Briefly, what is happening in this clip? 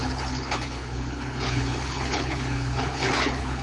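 Komatsu PC75UU mini excavator's diesel engine running steadily under hydraulic load while its bucket works the gravel.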